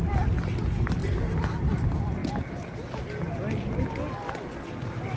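Footsteps on paving stones, with faint voices of people around and a constant low rumble.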